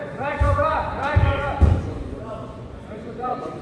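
Loud shouting voices, pitch rising and falling, over three dull thumps in the first two seconds, the sound of judoka stepping and landing on the tatami mats during a grappling exchange; a shorter call follows near the end.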